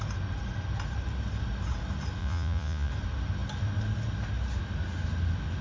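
Minced garlic scraped from a small steel bowl into oil in a frying pan, a few light clicks and crackles heard over a steady low rumble in the kitchen.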